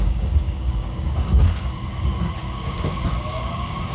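Running sound inside a JR Kyushu 813 series EMU motor car on the move: a low rumble with two heavy thumps from the wheels and track, one right at the start and one about a second and a half later. A steady whine from the traction equipment sets in, joined near the end by a faint rising tone as the train picks up speed.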